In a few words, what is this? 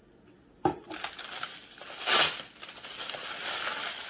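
plastic packaging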